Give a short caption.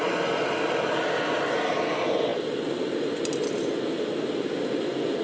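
Small metal-melting furnace's burner running with a steady rushing noise, heating a crucible of cast iron to melting.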